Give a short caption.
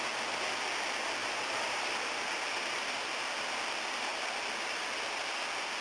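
HO-scale model train, a 4-8-2 Heavy Mountain steam locomotive pulling passenger cars, running on the layout's track with a steady rolling rush of wheels on rail.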